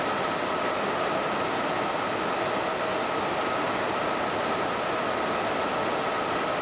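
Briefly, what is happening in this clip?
Velvet tape needle loom running at production speed: a steady, unbroken mechanical din with a constant high tone running through it.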